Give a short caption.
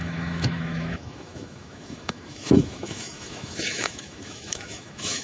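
Hands washing raw duck pieces in water in a stainless steel bowl: soft wet squelching and splashing with scattered clicks and knocks.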